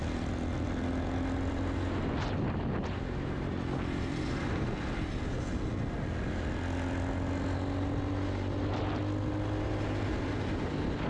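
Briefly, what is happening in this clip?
Dirt bike engine running while riding along a street, rising in pitch a couple of times as it accelerates.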